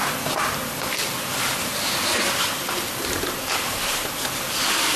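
Boots shifting on crushed bread-stick crumbs on a paper mat: scattered small crunches and crackles, with a longer scraping rustle near the end as a boot is lifted off.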